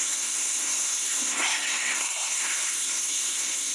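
Kitchen faucet running steadily into a sink as dishes are rinsed under the stream.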